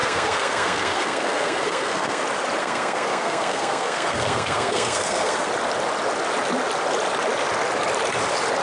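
Steady rushing of river water running over a shallow, rocky riffle.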